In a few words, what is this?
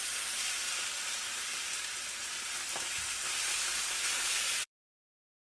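frying food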